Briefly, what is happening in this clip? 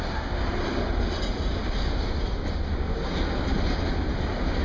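CSX double-stack intermodal freight train's well cars rolling past: a steady rumble of steel wheels on rail.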